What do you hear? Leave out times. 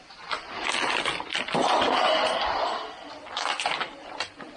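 Clear plastic sheeting crinkling and rustling under gloved hands as a tube is rolled over a resin-wetted fibreglass patch liner sealed inside it, with scattered sharp ticks and clicks.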